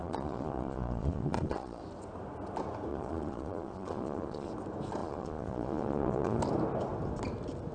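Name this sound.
tennis ball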